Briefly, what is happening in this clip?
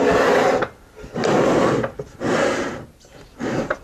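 A wooden box rubbing and scraping on a wooden workbench in a series of short strokes as it is handled and turned, with a couple of sharp clicks from its metal fittings.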